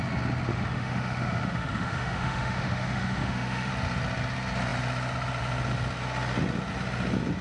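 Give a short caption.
Kubota M105S tractor's four-cylinder turbo diesel engine idling steadily.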